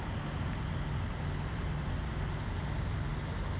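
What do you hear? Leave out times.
Diesel engines of parked semi trucks idling, a steady drone.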